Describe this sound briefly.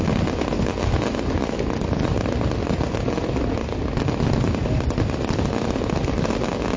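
Fireworks display: a continuous barrage of booming shell bursts and crackling, with no pause.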